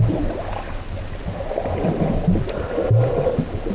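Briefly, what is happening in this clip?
Underwater sound picked up by an action camera held below the surface.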